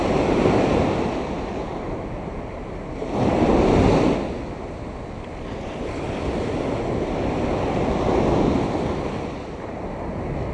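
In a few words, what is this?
surf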